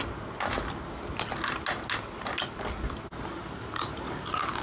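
Crispy fried dried anchovies (dilis) being bitten and chewed, an irregular run of crunches with a loudest cluster about four and a half seconds in.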